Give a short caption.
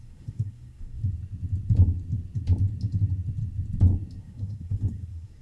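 Typing on a computer keyboard.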